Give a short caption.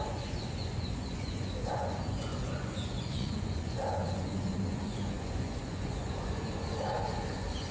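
Birds calling in a garden.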